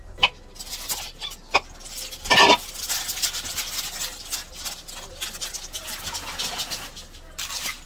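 A few sharp clicks and one loud knock about two and a half seconds in. Then a plastic-gloved hand mixes wet seaweed and cucumber strips in a stainless steel bowl, a steady scratchy rustle of glove against wet leaves.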